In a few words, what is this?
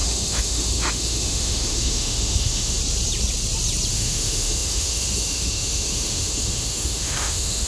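insects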